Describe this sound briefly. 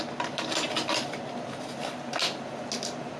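Light plastic clicks and clacks of handling as a 2CR5 battery is fetched from a plastic storage box and fitted into a Canon EOS Elan IIE film camera. The clicks are irregular and spread out.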